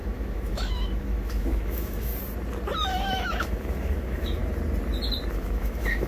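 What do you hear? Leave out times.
Kitten meowing.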